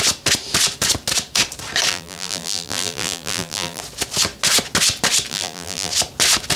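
A deck of gilded tarot cards being shuffled by hand: a quick, uneven run of light card slaps and flicks, several a second.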